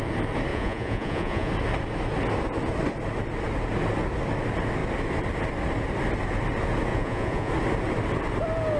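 Loud, steady engine and airflow noise inside the cargo cabin of a turboprop military transport aircraft in flight, a constant low drone.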